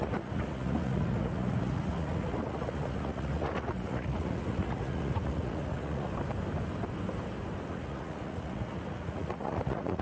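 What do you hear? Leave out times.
Jeep engine running as it crawls over rough ground, with wind buffeting the microphone and scattered knocks.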